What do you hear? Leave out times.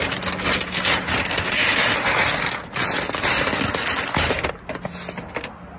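A sheet of Tyvek housewrap crinkling and crackling loudly as a hand grips it and peels it back from the plywood.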